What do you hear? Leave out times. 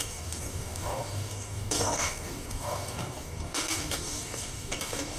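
A steel slotted spoon clinks sharply against a steel kadhai and bowl several times as fried lavang lata are lifted from hot oil into sugar syrup, over a low sizzle of frying oil.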